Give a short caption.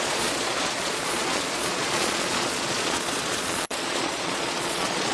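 Steady, heavy rainfall.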